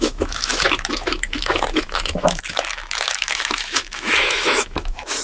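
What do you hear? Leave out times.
Close-miked eating: bites into a burger and crunchy fried food, with crisp crunching and chewing, briefly cut off a few times.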